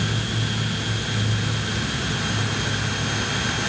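Boeing B-29 Superfortress's four Wright R-3350 radial engines running with a steady low drone, heard from inside the bomber's nose cockpit.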